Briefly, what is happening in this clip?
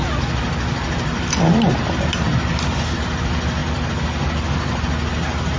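Steady low hum of an air conditioner.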